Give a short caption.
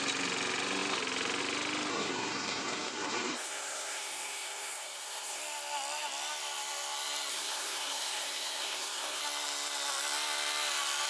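Petrol engine of a Sabo rotary lawn mower running steadily while the mower cuts grass, its pitch wavering slightly as the load changes.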